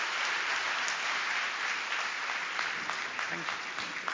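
Audience applauding: many people clapping steadily, easing slightly near the end.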